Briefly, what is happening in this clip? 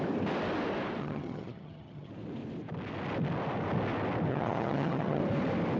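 WWII battle soundtrack: sustained machine-gun and rifle fire mixed with artillery explosions.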